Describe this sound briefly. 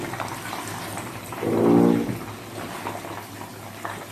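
Wooden spatula stirring and tossing noodles in a stainless steel pot, with irregular knocks and scrapes against the pot's side over a steady low hiss.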